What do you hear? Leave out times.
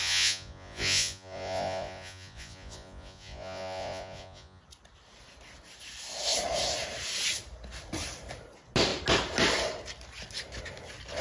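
Hand sanding of body filler on a truck cab with a sanding block: rapid back-and-forth rasping strokes.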